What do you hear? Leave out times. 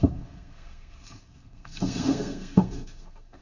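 Wooden knocks and a scraping rub as a book block between its boards is handled and set into a wooden book press.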